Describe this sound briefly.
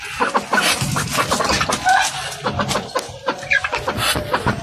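Penned chickens and turkeys clucking.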